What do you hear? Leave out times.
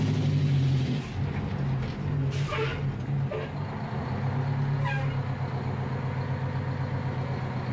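A 1982 Hahn fire truck's 8V71N Detroit Diesel, a two-stroke V8, heard from inside the cab as the truck drives along. Its revs fall as the truck slows.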